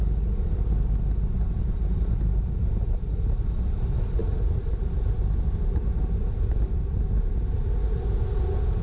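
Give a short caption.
Steady, loud wind rush and road noise on a bike-mounted action camera's microphone as a road bicycle rides at race speed in a pack of cyclists.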